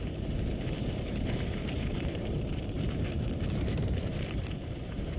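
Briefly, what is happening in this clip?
Wind rumbling on a GoPro's microphone with the bicycle rattling as it rides over a bumpy dirt jump track.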